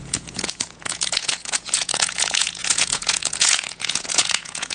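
Foil wrapper of a Yu-Gi-Oh! trading card booster pack crinkling and tearing as it is handled and opened, in quick, irregular crackles.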